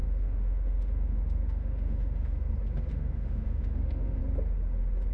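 Scania S500 truck's diesel engine running at low speed as the truck creeps and turns, heard from the cab as a steady, heavy low rumble.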